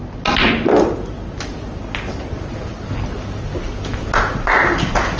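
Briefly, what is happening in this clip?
Snooker shot.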